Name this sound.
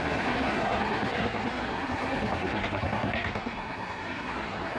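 train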